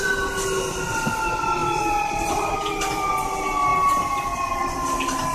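Traction motors and renewed VVVF inverter of a Keio 1000 series train, heard from inside the car: several whining tones fall slowly in pitch as the train slows, over a low rumble from the wheels.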